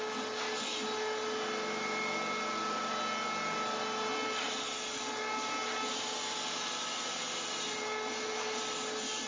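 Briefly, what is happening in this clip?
Foam-cutting CNC router (PhlatPrinter MKII) running a cut at 200 inches per minute: the spindle whines steadily. Underneath it.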